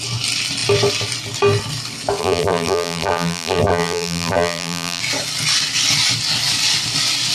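A wooden spatula scrapes flaked fried fish off a steel plate into a hot pan, with a string of sharp knocks in the first half. From about four and a half seconds in, the fish and vegetables sizzle in the oil as they are stirred.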